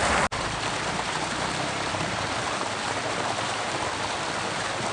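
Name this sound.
water splash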